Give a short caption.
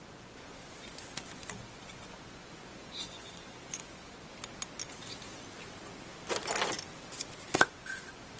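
Close handling sounds of fly tying at the vise: scattered light clicks and rustles of tools, thread and a blue soft-hackle feather, with a few louder scraping bursts spread through.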